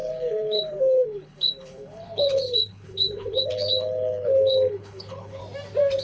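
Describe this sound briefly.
Several captive turtle doves (burung puter) cooing over and over, their arched coos overlapping, with short high chirps of small birds scattered above them. A low hum comes and goes underneath.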